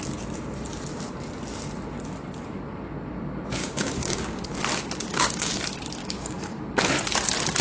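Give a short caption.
Clear plastic packaging bags crinkling and crackling as they are handled.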